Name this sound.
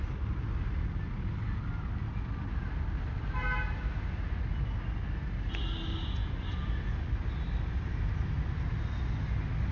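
traffic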